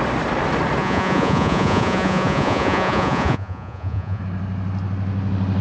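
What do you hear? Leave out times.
Vehicles on a snow-covered interstate.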